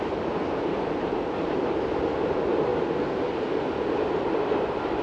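Freight train of car-carrier wagons rolling steadily across a stone viaduct: an even rumble with no distinct wheel clicks.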